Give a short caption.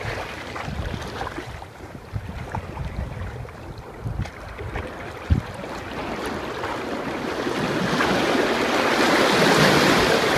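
Small ocean waves washing up on the beach, with wind buffeting the microphone in low thumps.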